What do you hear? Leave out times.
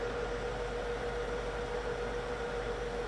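Steady fan or blower whir with a constant mid-pitched hum and no change throughout.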